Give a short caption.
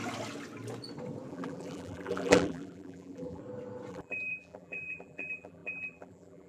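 Samsung WA80V4 top-loading washing machine agitating its wash water.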